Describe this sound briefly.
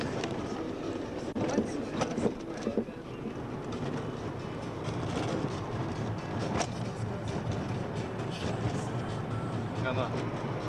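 Steady road and engine noise inside a moving car's cabin, heard through a camcorder microphone, with indistinct voices underneath.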